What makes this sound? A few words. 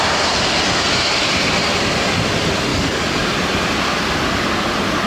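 jet engine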